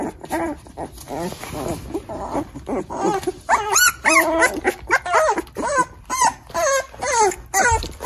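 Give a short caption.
Young puppies whimpering.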